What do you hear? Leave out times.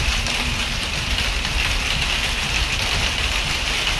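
Steady rain falling: a dense, even hiss dotted with sharp drop ticks, over a low rumble.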